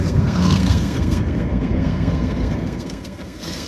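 Low steady rumble of a car's engine and tyres heard from inside the cabin as the car pulls out and turns at low speed, with a dog panting in the car.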